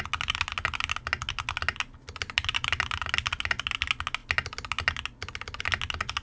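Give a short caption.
Fast, continuous typing on a Mode65 mechanical keyboard with lubed Drop Holy Panda X tactile switches on an aluminium plate in an isolated top mount.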